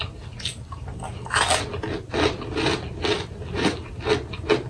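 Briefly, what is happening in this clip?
A person chewing food close to the microphone: quiet, irregular crunches and bites.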